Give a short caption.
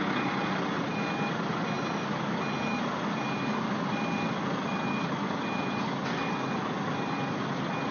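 A heavy truck's diesel engine running steadily.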